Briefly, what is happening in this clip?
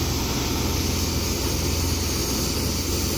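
Engine of a sand-pumping water pump running steadily, with high-pressure water jets spraying from hoses into wet sand.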